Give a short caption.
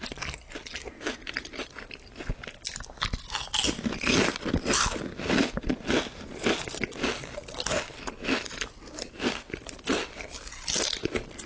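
Close-miked crunching and chewing of Lay's Classic potato chips, a dense run of crisp crackling bites and chews.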